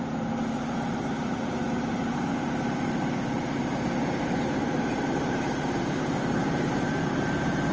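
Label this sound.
truck engine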